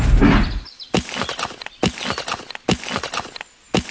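A battery toy steam train's sound fades out within the first second. It is followed by a run of sharp, irregular clacks of stones knocking together as rocks are piled onto the toy track.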